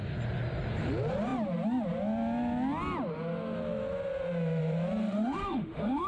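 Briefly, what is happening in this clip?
ImpulseRC Apex HD FPV quadcopter's brushless motors and propellers whining, the pitch swooping up and down with the throttle.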